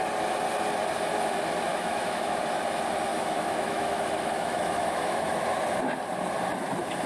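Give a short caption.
2003 Bobcat S185 skid steer's Kubota 2.0 L four-cylinder diesel running steadily, loud, with a steady whine over the engine noise.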